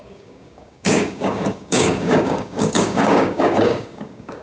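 Kitchen knife slitting the packing tape on a cardboard box: a run of scratchy, scraping cuts through tape and cardboard, starting about a second in and lasting about three seconds.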